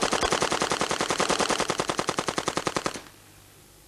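AK-47 rifle set to fully automatic, firing one continuous burst of about three seconds at roughly ten shots a second, then stopping abruptly.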